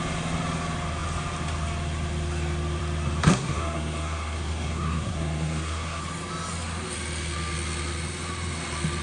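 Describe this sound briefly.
CAT 305.5E2 mini excavator's diesel engine running steadily while it digs soil, its level swelling and easing slightly with the work.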